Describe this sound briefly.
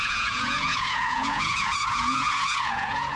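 Car tyres squealing without a break as a car spins donuts, with its engine revving up again and again underneath the squeal.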